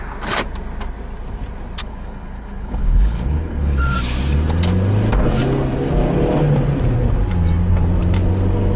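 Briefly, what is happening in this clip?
A car engine heard from inside the cabin, pulling up through the gears: its hum rises in pitch, dips at each gear change and holds steady at cruising speed.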